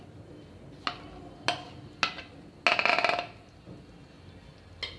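Sharp knocks and clinks against a bowl as ground coriander-leaf paste is tapped and scraped out of it into a frying pan: a few single knocks spread about half a second to a second apart, a short rattling scrape about three seconds in, and one more knock near the end.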